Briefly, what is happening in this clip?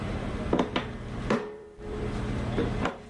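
Hammer blows driving a steel hoop down on an oak wine barrel: five or six sharp strikes, irregularly spaced.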